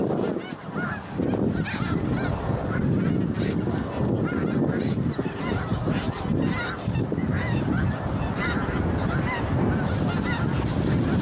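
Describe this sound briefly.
A large flock of snow geese calling, many short honks overlapping into a continuous clamour without a pause.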